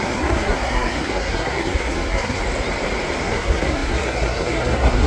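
Rain-swollen, muddy river rushing steadily, with wind gusting on the microphone as low, uneven rumbles.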